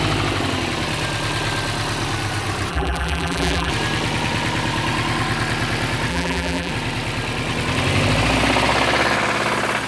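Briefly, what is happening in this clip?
2005 Subaru Impreza WRX STI's turbocharged flat-four idling, with a knock that is loudest on the passenger side. The owner is unsure whether it is rod knock or a leak at the intake manifold gasket, alongside a fault code for the intake manifold position sensor circuit reading low.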